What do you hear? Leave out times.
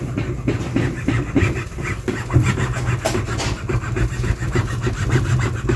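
Hand roller tool pressed and run along the groove of an aluminum frame, a steady rasping, scraping rumble with quick ticks.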